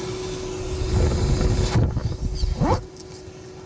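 Inflatable tent fabric being pulled and rubbed by hand close to the microphone: low rumbling rubs in the middle with a short rising squeak near the end, over a steady hum.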